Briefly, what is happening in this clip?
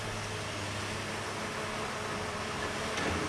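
Kobelco hydraulic excavator's diesel engine running steadily under digging load, with sharp metallic clanks and knocks as the bucket works.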